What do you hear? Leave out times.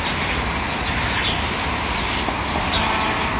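City street traffic.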